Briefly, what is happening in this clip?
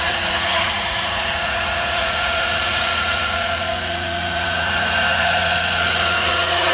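Align T-Rex 500 electric RC helicopter spooling up.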